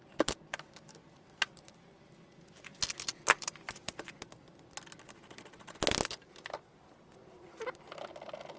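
Metal hand tools and small metal engine parts clinking and clicking against a steel parts tray and workbench. About a dozen sharp clinks come at irregular spacing, with a short cluster about two and a half seconds in and the loudest about five and a half seconds in.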